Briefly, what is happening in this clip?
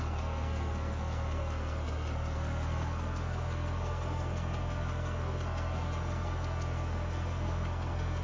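Tractor engine running steadily under load, driving the fan of an air-blast orchard sprayer, with the sprayer's rushing air and mist over the engine hum.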